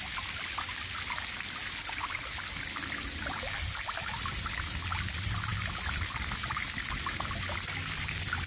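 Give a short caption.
Water running down an aluminum link rain chain, trickling and splashing with many small drips off the links.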